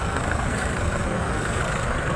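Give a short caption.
Steady low rumble of city traffic, with no distinct events.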